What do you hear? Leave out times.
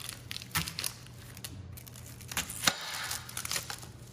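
Chef's knife cutting an onion on a hard plate: crisp crunches and sharp clicks as the blade goes through and strikes the plate, with dry onion skin crackling.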